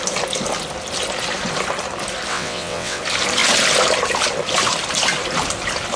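Kitchen tap running in a thin stream into a stainless steel sink while hands rinse and swish leafy greens in a colander, water trickling and splashing, louder around the middle.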